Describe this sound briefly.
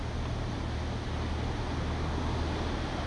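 Steady rushing of water from a mountain stream or waterfall.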